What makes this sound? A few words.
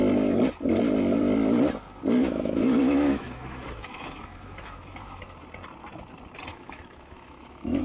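motorcycle engine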